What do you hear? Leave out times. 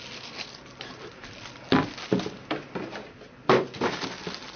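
Packaging crinkling and rustling as a loudspeaker is unboxed by hand, with scattered sharper knocks.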